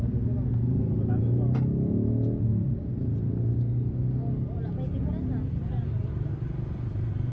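A motor vehicle's engine running close by, its pitch rising for a moment about one and a half seconds in, over background voices.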